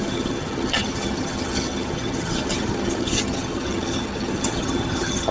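Trading cards and rigid plastic card holders handled by hand: faint light ticks and rubbing, with one sharp plastic click about a second in, over a steady low background hum.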